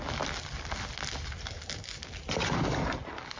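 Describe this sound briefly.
Hands squeezing, crushing and raking a heap of crumbled gym chalk blocks.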